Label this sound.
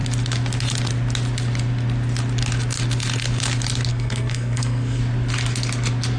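clicks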